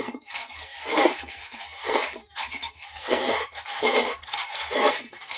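A man slurping instant cup noodles with chopsticks, in about six short slurps roughly one a second.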